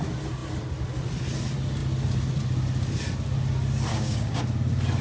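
An engine running steadily as a low hum that grows a little louder, with a few brief knocks in the second half.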